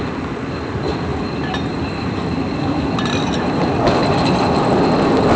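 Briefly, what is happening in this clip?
Freight wagon rolling freely down the hump on the rails, with scattered sharp clicks from the wheels and rail.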